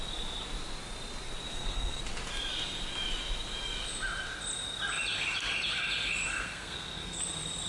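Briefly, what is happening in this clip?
Woodland ambience: insects trilling steadily at a high pitch.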